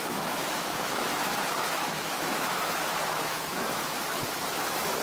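Steady rushing hiss of an open ski slope, with nothing distinct standing out. It swells slightly between about one and a half and three seconds in.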